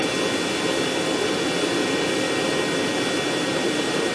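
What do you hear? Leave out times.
Turbine noise from an AH-64 Apache on the ground.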